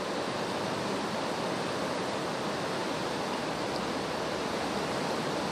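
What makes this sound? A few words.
river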